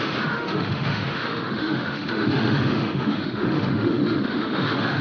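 A car tumbling and crashing down a rocky slope: a continuous rumbling clatter of metal, rock and dirt, with no single hit standing out.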